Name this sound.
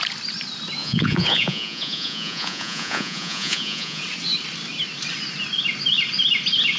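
rustling brush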